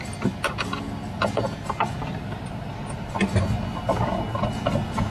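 Hand screwdriver backing out the small screws that hold an old boat DC switch panel in place, with irregular light metallic clicks and scrapes.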